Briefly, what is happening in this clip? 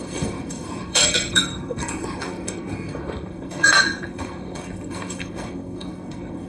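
Forks clinking and scraping on plates during a meal: scattered light clicks, a few sharper clinks, over a faint steady low hum.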